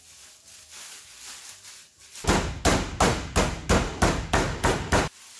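Meat mallet pounding thin-sliced New York strip steak flat through plastic wrap on a wooden cutting board. About a dozen quick blows come at roughly four a second, starting about halfway in and stopping shortly before the end.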